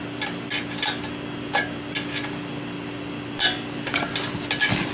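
Scattered small metallic clicks and taps of fingers handling the brake cable and cable-stop fittings at a bicycle's front drum brake, with one sharper, louder click about three and a half seconds in.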